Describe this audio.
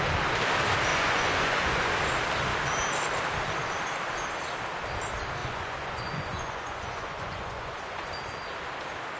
Vent a Denia
Denia (Valencian Country) countryside field-recording summer wind.
Sound hunter from Valencia, Spain
field-recording, fire-crackers, trees, summer, countryside, nature, ambiance, pines, ambient, birds, Denia, chicharras, wind, ambience, windy, crickets, mediterranean